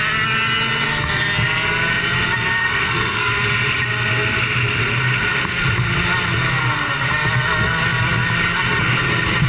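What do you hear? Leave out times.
Rotax two-stroke kart engine running at racing speed, its pitch rising and falling again and again as the throttle opens and closes through the corners.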